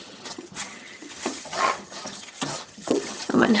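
Goat kids in a hay-bedded pen: soft scattered clicks and rustles as they chew apple pieces and shift on straw and wooden boards, with a short exclaimed 'oh' near the end.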